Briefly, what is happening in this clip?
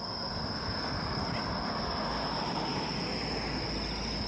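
Insects calling in one steady high-pitched tone.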